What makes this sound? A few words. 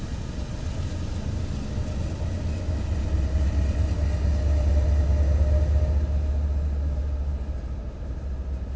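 freight train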